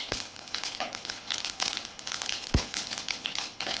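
Mustard and cumin seeds spluttering in hot oil: a dense, irregular run of small crackles and pops, with two louder pops, one just after the start and one about three quarters of the way through.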